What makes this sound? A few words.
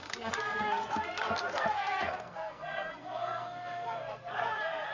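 crowd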